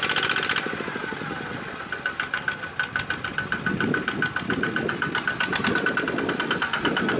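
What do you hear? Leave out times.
Single-cylinder diesel engines of Kubota two-wheel walking tractors chugging under load as several of them pull trailers of rice sacks past one after another, the sound swelling and easing as each one comes close and moves on.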